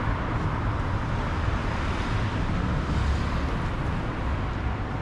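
City street traffic: a steady low rumble of cars going by on a busy road.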